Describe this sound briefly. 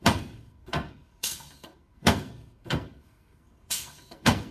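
A chiropractic drop table's pelvic section snaps down under hand thrusts during a sacroiliac adjustment.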